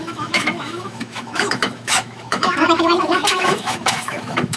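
Steel brick trowels clinking and scraping against bricks and mortar as bricks are laid and tapped into place, in sharp, irregular clicks.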